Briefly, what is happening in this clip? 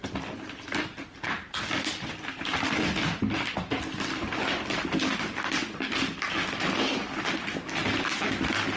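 Cardboard shoe boxes and their paper being handled.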